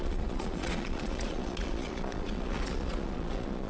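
Faux leather puffer jacket rustling as its hem drawstrings are pulled in, with scattered small clicks from the cord toggles.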